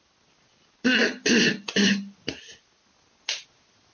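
A woman clearing her throat in three short bursts, followed by a single sharp click about three and a half seconds in.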